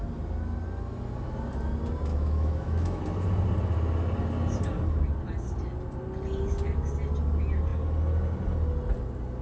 Sound effects > Vehicles
2007 New Flyer D40LFR Transit Bus #2 (MiWay 0735)
I recorded the engine and transmission sounds when riding the Mississauga Transit/MiWay buses. This is a recording of a 2007 New Flyer D40LFR transit bus, equipped with a Cummins ISL I6 diesel engine and Voith D864.5 4-speed automatic transmission. This bus was retired from service in 2025.
2007, bus, cummins, d40, d40lf, d40lfr, driving, engine, flyer, isl, mississauga, miway, new, public, ride, transit, transmission, transportation, truck, voith